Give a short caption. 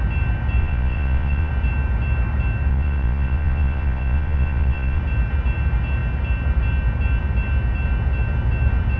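Union Pacific GE diesel locomotive No. 5790 running close by: a steady low engine rumble with a steady high whine over it.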